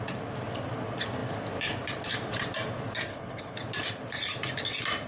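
Metal spoon stirring chopped raw beef in a stainless steel pot, scraping and clinking against the pot in irregular strokes that come thicker in the second half.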